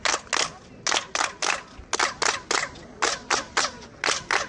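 Hand claps in groups of three, about one group a second, in front of El Castillo pyramid at Chichén Itzá. Each clap is followed by a short echo off the pyramid's stone steps, the chirped echo that people liken to a bird's call.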